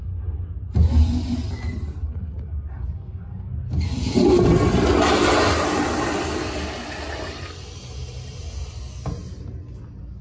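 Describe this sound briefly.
American Standard Afwall flushometer toilet flushing.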